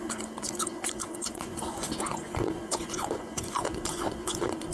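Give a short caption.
A person bites into clay pots and chews the pieces, making repeated sharp crunches.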